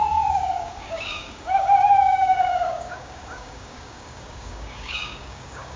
Le Haut du Vey, Le Vey, France - Sonic ballet of tawny owls near the falaises.
Quiet night near the falaise of Swiss Normandy.
Jecklin Disc
LOM Usi Pro
tascam DR 100 MK3